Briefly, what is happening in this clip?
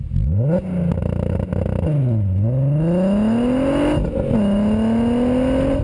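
2004 VW R32's 3.2-litre VR6 engine heard through a BlueFlame non-resonated cat-back exhaust while driving.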